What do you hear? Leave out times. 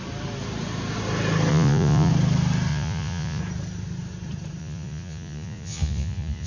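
Engine noise.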